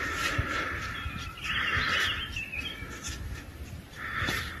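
Handheld metal-detecting pinpointer probe giving short buzzing alerts, about two seconds in and again near the end, as it is swept over a buried target; a bird chirps faintly.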